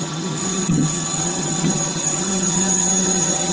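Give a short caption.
Small quadcopter drone flying, its propellers giving a steady buzzing hum of several tones that bends in pitch a few times as it manoeuvres.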